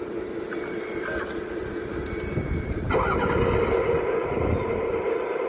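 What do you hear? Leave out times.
Hydraulic pump of a radio-controlled hydraulic model machine whining steadily.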